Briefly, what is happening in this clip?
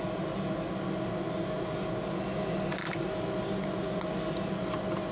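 Small plastic building bricks, Panlos Lego-compatible pieces, clicking and snapping together as they are pressed on and handled by fingers.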